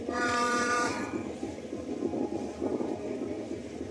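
A single horn blast about a second long near the start: one steady note with many overtones. Continuous crowd noise runs underneath.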